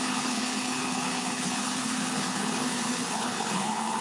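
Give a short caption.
Chainsaw running at high speed while carving into wood, its pitch dipping briefly several times as the bar bites into the cut and recovering.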